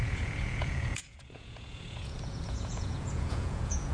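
One sharp snap about a second in: hand wire cutters biting through a stiff wire, over low steady outdoor background noise that drops away just after the snap and slowly returns.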